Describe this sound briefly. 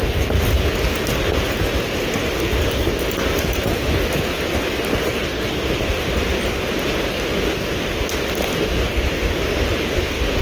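Steady rushing of a flowing creek, with wind rumbling on the microphone.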